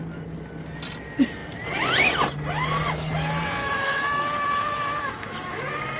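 Electric motor of a radio-controlled scale crawler truck whining under throttle. A sharp knock comes about one and a half seconds in, then the pitch rises and falls quickly before settling into a steady whine that wavers slightly.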